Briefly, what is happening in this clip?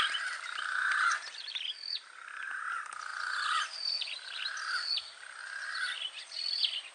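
Birds calling.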